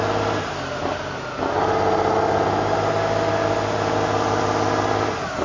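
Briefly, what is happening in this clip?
Tatra 8x8 truck's air-cooled diesel engine working hard under load as the truck pushes through deep mud.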